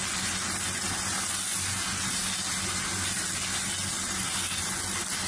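Chicken and vegetables in a tomato-puree sauce sizzling steadily in a non-stick wok while being stirred with a spatula. A steady low hum runs underneath.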